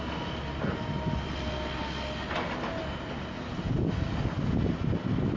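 Hydraulic excavator running, its engine and hydraulics giving a steady drone with a faint whine. About two thirds of the way in, louder irregular low knocking and clattering starts.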